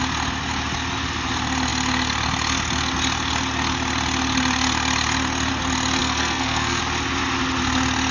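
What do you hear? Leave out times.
Swaraj 855 tractor's three-cylinder diesel engine working under load as it drives a Shaktiman silage harvester chopping standing maize. It makes a continuous steady drone with a constant hum, mixed with the engine of the tractor hauling the silage trailer alongside, growing slowly louder as the rig approaches.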